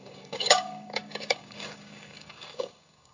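Steel tire irons clinking against the wheel rim as a motorcycle tire is levered off by hand: a few sharp metallic clinks, the loudest about half a second in with a brief ring, over a faint steady hum. The sound cuts off abruptly about two and a half seconds in.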